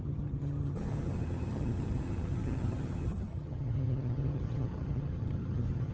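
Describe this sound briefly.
Motorboat engine running steadily underway, a low even hum with water rushing and splashing past the hull.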